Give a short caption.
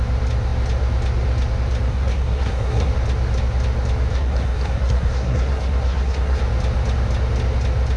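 Mobile crane's diesel engine running steadily under load during a lift, with a faint, regular ticking over the drone.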